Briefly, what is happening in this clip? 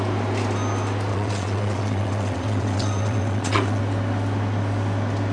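Countertop microwave oven running: a steady low hum, with a few faint light clicks.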